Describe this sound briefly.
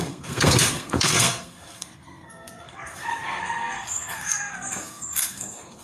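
A few sharp knocks as aluminium frame parts and tools are handled.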